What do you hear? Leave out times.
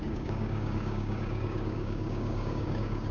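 Tractor engine running steadily at a low idle, a continuous low throb.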